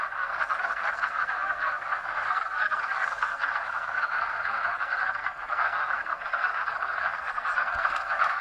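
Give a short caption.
Large chorus of wood frogs calling at a woodland pool: a dense, steady ruckus of overlapping croaks. It is the early-spring breeding chorus of the males.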